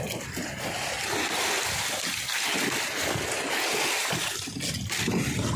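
Wind buffeting the microphone on a small wooden fishing boat, an uneven low rumble that swells and fades. A few brief knocks and scrapes come through as red snappers are lifted out of the wooden hold.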